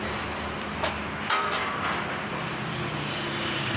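Street traffic with a steady low engine hum and a single sharp clank about one and a half seconds in. A motorcycle engine grows louder near the end.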